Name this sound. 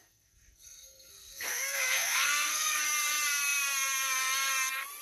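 power tool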